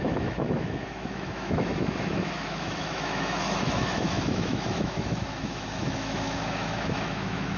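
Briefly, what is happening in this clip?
2005 New Holland LT190B compact track loader's four-cylinder turbo diesel running as the machine drives on its tracks and raises its loader arms.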